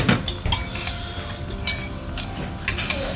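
Metal spoons stirring and scraping in ceramic soup bowls, with scattered light clinks.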